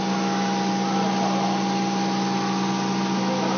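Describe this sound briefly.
CNC router spindle running with a steady pitched hum and a hiss as its long bit mills a foam block.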